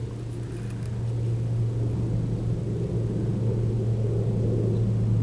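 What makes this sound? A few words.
mechanical hum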